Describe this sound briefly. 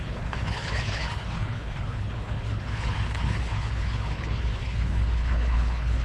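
Steady low wind rumble buffeting an action-camera microphone, with a faint outdoor hiss, ending in a sudden loud knock.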